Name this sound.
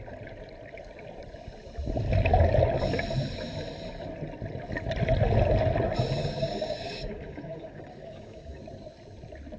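scuba regulator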